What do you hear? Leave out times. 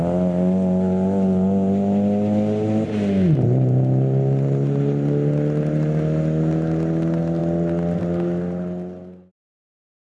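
Škoda Felicia rally car's engine revving hard through the gears on gravel, its note climbing and dropping sharply with each change, with tyre noise on the loose surface.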